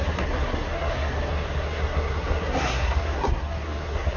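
Steady low rumble of diesel truck engines idling around a truck-stop parking lot, with a brief faint squeak about three and a half seconds in.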